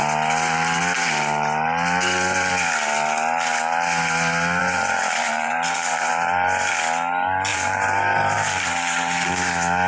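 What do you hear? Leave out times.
Stihl backpack brush cutter running under load as it cuts grass and ferns.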